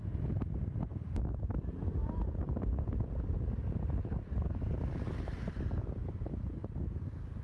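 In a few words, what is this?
vehicle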